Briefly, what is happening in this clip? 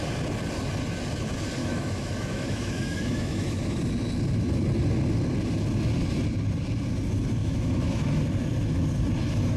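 Boeing 747-400 freighter's four jet engines.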